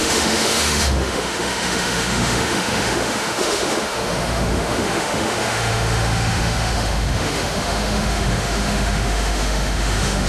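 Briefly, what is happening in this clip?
Sunliner parking-lot tram under way: its engine runs with a steady low note over rolling noise.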